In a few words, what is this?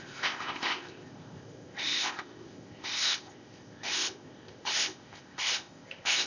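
knife cutting paper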